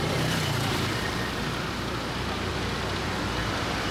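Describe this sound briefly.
Road traffic: a steady low rumble.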